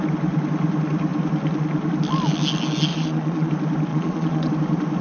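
Boat's outboard motor running steadily at trolling speed, a constant low hum.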